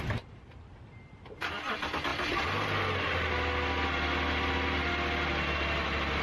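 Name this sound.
car engine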